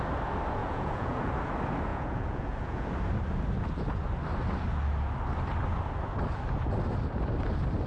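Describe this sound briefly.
A car driving in traffic.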